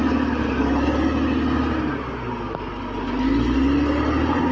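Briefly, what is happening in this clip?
Caterpillar D6R XL bulldozer's diesel engine running hard.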